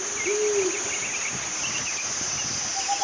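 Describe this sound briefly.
Owl hooting.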